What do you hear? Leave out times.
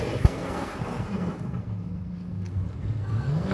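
Car engine revving hard, its pitch rising and falling several times.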